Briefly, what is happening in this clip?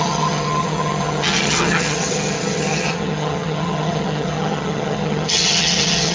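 Steady electrical hum and running drone of an M7 electric railcar, heard inside its small restroom.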